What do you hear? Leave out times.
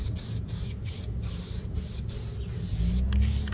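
Aerosol spray paint can hissing in many short bursts as paint is sprayed onto a wall, the nozzle pressed and released over and over.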